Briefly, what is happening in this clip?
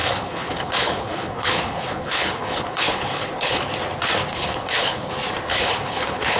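An apple being sliced on a hand mandoline slicer.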